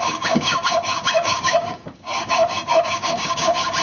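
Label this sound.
hacksaw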